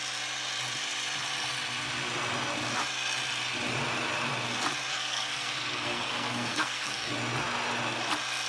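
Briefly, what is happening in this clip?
Hand-held immersion blender running steadily as it purees chunks of cooked pumpkin and zucchini in broth in a pot, with a few short knocks along the way.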